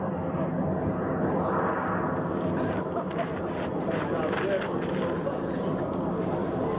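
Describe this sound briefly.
A large O4500 high-power solid rocket motor ignites and the rocket lifts off.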